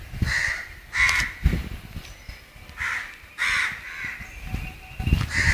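Crows cawing: about six short harsh caws, mostly in pairs. Under them runs an irregular low rumble with thuds, which is the loudest sound.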